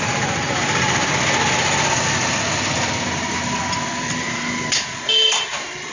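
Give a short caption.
A heavy steel butcher's cleaver chopping goat meat on a wooden stump block.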